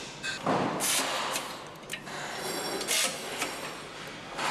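Engine assembly-line machinery noise: a steady mechanical background broken by short, loud noisy bursts about a second in, around three seconds in and near the end.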